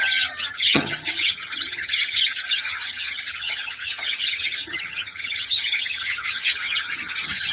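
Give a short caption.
A flock of caged budgerigars chattering and chirping continuously.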